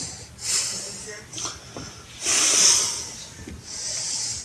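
Close, noisy breathing: a series of breaths in and out about a second apart, the loudest about two and a half seconds in.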